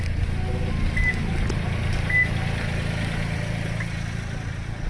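A steady low mechanical hum, with three short high beeps about a second apart early on, and a sharp knock near the end.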